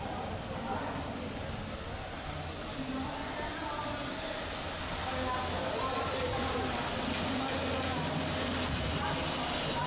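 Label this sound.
background voices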